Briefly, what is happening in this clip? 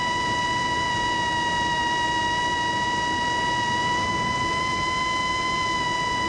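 Quadcopter drone in flight, its motors and propellers giving a steady high whine with overtones, the pitch wavering slightly, heard close from the drone's own onboard camera.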